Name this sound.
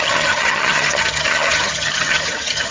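pouring water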